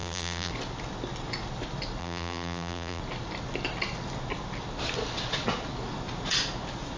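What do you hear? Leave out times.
Close-up sounds of a person eating a sub sandwich: quiet chewing and wet mouth smacks, with small scattered clicks and crinkles from the bread and paper wrapper being handled.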